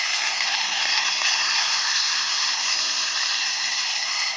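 A John Deere farm tractor's turbocharged diesel engine at full load pulling a tractor-pull sled, with a high turbo whistle that climbs and then starts to fall; the engine note drops after about three seconds as the pull slows.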